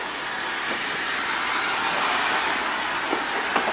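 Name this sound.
steam locomotive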